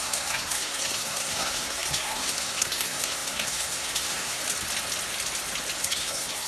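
Heavy typhoon rain falling steadily on a wet street and pavement, a dense patter of drop hits and splashes.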